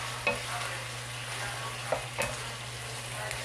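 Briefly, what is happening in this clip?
Chicken pieces sizzling in a frying pan while a wooden spatula stirs them.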